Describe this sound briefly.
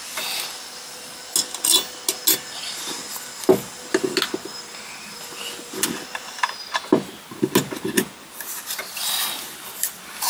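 Scattered sharp clicks and light knocks of the drill's metal housing halves and parts being handled and fitted together, a dozen or so with quiet gaps between.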